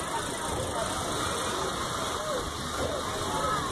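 A steady, loud mechanical noise like an engine running, unbroken throughout, with a few faint voices in the background.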